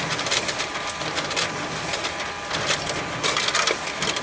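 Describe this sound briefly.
A 41-page-per-minute office copier printing a copy job, with a steady whir and fast ticking as sheets feed through and drop into the output tray.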